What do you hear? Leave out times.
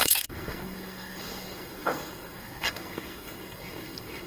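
Power wrench running in two bursts.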